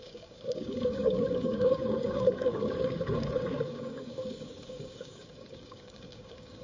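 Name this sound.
scuba bubbles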